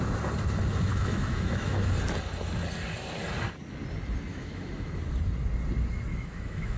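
Off-road 4x4 vehicle driving: a steady low engine rumble with road and wind noise. The hiss drops abruptly about three and a half seconds in.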